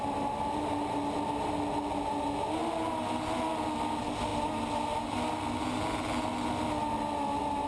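FPV quadcopter's electric motors and propellers, heard from the GoPro on board, giving a steady whine that shifts a little in pitch with the throttle and bends up briefly about two and a half seconds in, over a rushing hiss of air.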